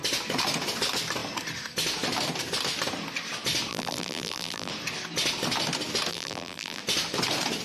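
Vertical automatic cartoning machine running: a continuous dense clatter of quick clicks and knocks from its moving parts and the cartons passing through it.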